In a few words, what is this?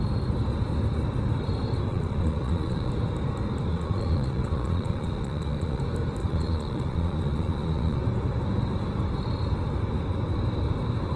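grasshopper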